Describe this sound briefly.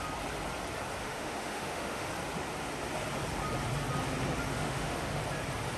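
Steady rushing water, an even wash of noise with no break or change.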